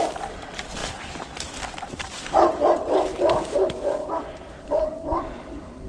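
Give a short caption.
Footsteps crunching through dry leaf litter and twigs, with a dog barking and whining at intervals.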